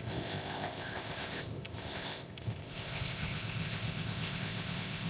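Open-frame electric motor of a brass HO scale electric locomotive, run on test leads, whirring as it drives a belt-and-worm-gear drive freshly packed with grease and oil, to work the grease through the gears. It runs briefly twice, then runs steadily from about three seconds in, with a steady hum added.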